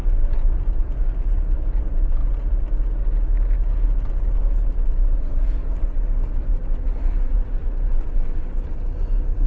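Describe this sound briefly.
Motorhome engine running as the van drives slowly, with a steady low rumble and a faint engine note that drifts up and down. Scattered light clicks and ticks can be heard over it.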